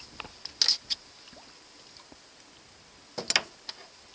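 Water splashing as a hooked northern pike thrashes at the surface beside the boat: a few short splashes, the biggest about three and a half seconds in.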